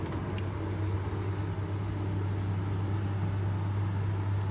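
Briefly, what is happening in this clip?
Komatsu PC200 excavator's six-cylinder diesel engine running steadily as the boom, arm and bucket work in wet mud. A few sharp knocks and clanks from the digging equipment stand out over the drone.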